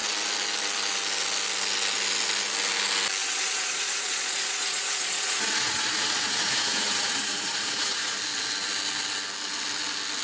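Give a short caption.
Small high-speed rotary tool whining as abrasive sanding and polishing bits grind rust off a steel claw hammer head, the metal hissing under the bit. The motor's pitch sags and recovers as the bit bears on the steel, with a few abrupt changes where one grinding pass gives way to another.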